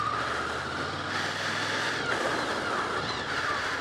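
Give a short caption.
Honda VFR800's V4 engine running at low car-park speed, its revs climbing in steps and dropping back several times. Wind noise over the helmet-mounted microphone runs underneath throughout.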